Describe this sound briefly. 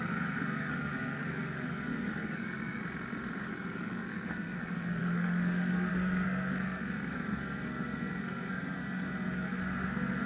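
BMW R1150GS boxer-twin engine running under way.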